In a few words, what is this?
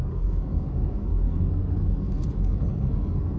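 car interior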